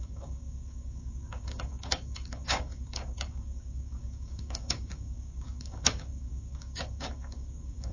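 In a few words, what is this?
airsoft gearbox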